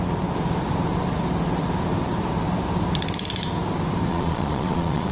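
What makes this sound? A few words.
torque wrench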